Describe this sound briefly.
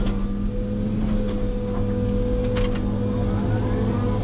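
John Deere 200 excavator running steadily under load, its engine and hydraulics heard from inside the cab while the bucket digs in wet mud, with a couple of knocks.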